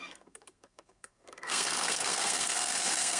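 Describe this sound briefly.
Thermomix TM5 food processor running at top speed (speed 10), grinding white chocolate pieces into fine crumbs. A few soft clicks come first.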